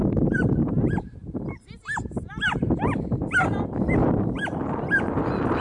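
A dog giving a rapid series of short, high yips and whines, about two a second, over a steady low noise.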